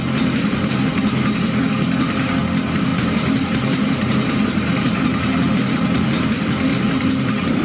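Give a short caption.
Steady, loud ambient noise with a low, engine-like hum and indistinct voices underneath, unchanging throughout.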